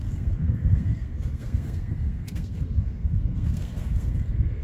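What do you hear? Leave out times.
Wind buffeting the microphone: an uneven low rumble throughout, with a few faint clicks.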